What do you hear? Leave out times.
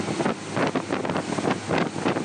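Wind buffeting the microphone in irregular gusts aboard a fishing cruiser running at speed, over the steady low drone of its engine and the rush of its wake.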